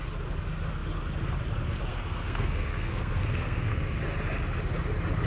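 A motor running steadily, a low rumble under wind rushing on the microphone, the rumble growing a little stronger near the end.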